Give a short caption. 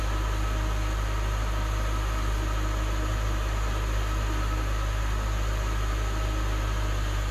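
Automatic kale harvester running: a steady mechanical drone with a strong low hum and several constant tones from its drum and conveyors as they feed cut kale leaves into the hopper.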